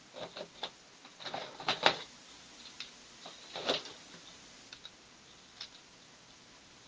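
Scattered light clicks and taps of small hard objects being handled, over a steady hiss; the sharpest tap comes about two seconds in.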